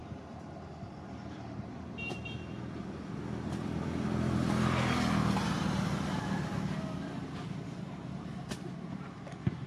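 A motorbike passing on the road, its engine and tyre noise building to a peak about halfway through and then fading away.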